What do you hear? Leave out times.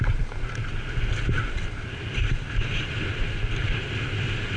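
Downhill mountain bike descending a rough, rocky trail at speed: the bike rattles and knocks over rocks and roots, over a constant rumble of tyres and rushing air on the camera.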